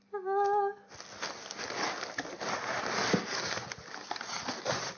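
Crumpled packing paper rustling and crinkling loudly as handfuls of it are pulled out of a cardboard shipping box, a dense crackle for about four seconds.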